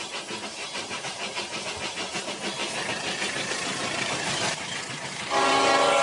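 Toy trains running on plastic track, a steady rattle with quick regular clicking. About two thirds of the way through, a loud train horn starts and holds.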